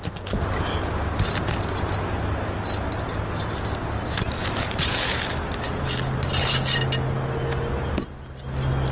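Flat steel pry bar scraping under asphalt shingles and clicking against roofing nails as a shingle tab is pried loose. There are a handful of sharp metallic clicks, the loudest near the end, over a steady low hum.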